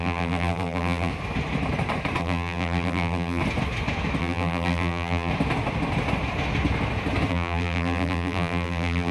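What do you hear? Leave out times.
Passenger train passing at speed behind a WAP-7 electric locomotive, its coaches rolling by in a steady rumble with wheels clattering over the rails.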